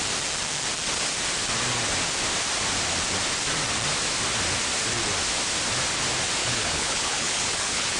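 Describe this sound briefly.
Radio static from a USB RTL-SDR receiver tuned to the 2-meter band during a satellite pass: a steady, loud hiss with something just starting to be heard in it, not decipherable.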